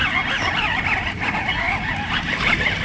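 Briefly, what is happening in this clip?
A chorus of many birds chirping and calling at once, over a steady low rumble.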